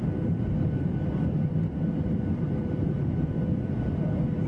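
Cabin noise of a Boeing 737-800 on approach, heard from a seat beside the wing: a steady low rumble of its CFM56-7B engines and rushing air, with a steady hum on top.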